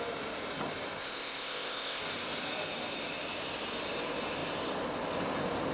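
Traub A25 automatic lathe with its bar-feed automation running: a steady, even mechanical noise.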